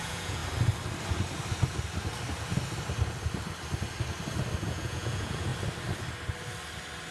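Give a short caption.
CAT 259D compact track loader's diesel engine running steadily under load, driving a snowblower attachment that throws snow.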